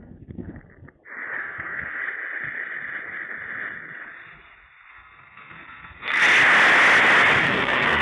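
Model rocket motor firing, heard through the rocket's own onboard camera microphone. A hiss starts about a second in and fades, then a sudden, much louder distorted rush begins about six seconds in as the rocket moves off the pad.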